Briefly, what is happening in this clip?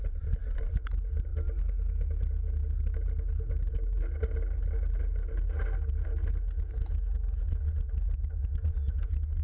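Rutschebanen, a 1914 wooden roller coaster: its train rolling along the track, heard from on board, a steady heavy rumble with many small clattering knocks from the wheels and cars.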